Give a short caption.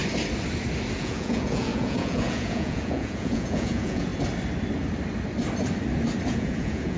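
Oil tank wagons of a freight train rolling past close by at speed: a steady rumble with repeated clickety-clack as the wheels cross rail joints.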